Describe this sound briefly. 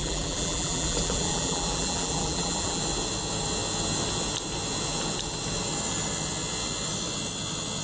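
Small motor-driven circulation pump and ultrasonic cleaner running together: a steady mechanical whir and hum as the pump circulates water through tubes into a glass jar in the cleaner's tank.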